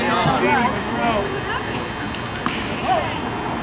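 Scattered voices of spectators and players around a baseball field, with one sharp click a little past halfway.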